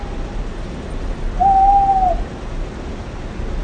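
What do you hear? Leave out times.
An owl hooting.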